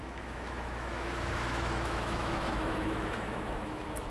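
A motor vehicle passing the moving bicycle on the road: its engine and tyre noise swell to a peak about halfway through and then fade, over wind noise on the microphone.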